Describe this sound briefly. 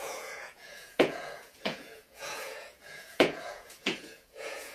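A man breathing hard and exhaling forcefully in time with kettlebell reps.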